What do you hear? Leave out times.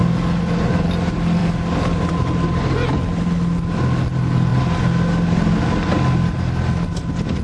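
Boat's outboard motor running steadily at low speed, a constant low hum.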